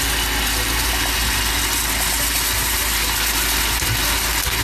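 Steady rushing of a lit gas stove burner under a small saucepan of boiling water, with a low rumble and a faint hiss.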